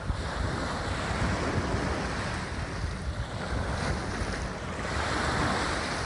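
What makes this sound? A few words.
waves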